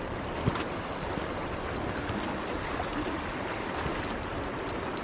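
River water rushing steadily over a shallow, rocky riffle, with a couple of light clicks about half a second and half a second in.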